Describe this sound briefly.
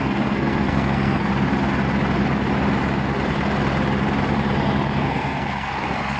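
Two helicopters running on the ground with their main rotors turning, waiting to take off. A steady, loud rotor and engine noise with a thin high whine over it, and no change in pace.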